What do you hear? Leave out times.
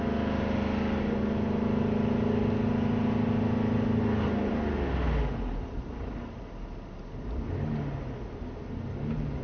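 2009 Chevy Traverse's 3.6-litre direct-injection V6 running under load, heard from inside the cabin.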